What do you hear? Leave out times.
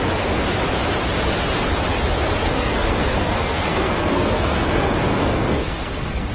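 Heavy surf and wind: a loud, even rush of big waves breaking and spraying over rocks, with wind buffeting the microphone.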